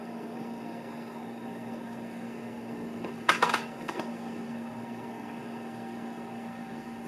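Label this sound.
kitchen hum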